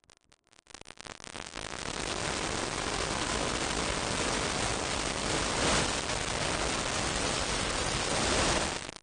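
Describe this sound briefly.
Harsh, heavily distorted static-like noise, clipped near full scale, with two short dips in loudness.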